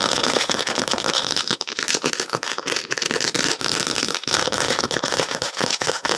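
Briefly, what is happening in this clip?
Fingernails scratching, rubbing and tapping on an artificial pumpkin and a plastic skull mask held close to the microphone.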